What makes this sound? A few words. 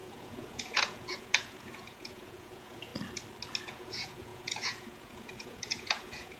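computer mouse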